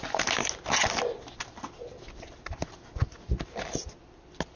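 Foil wrapper of a trading card pack crinkling as it is pulled open, for about the first second. Then come faint scattered clicks and slides as the cards are handled.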